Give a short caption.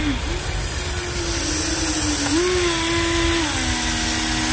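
Huina 1593 radio-controlled excavator whining as it works its boom, arm and bucket.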